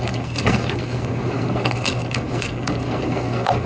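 Homemade glue slime being squished and pulled by hand, giving scattered small sticky clicks and pops, with two louder pops near the end. A steady low hum runs underneath.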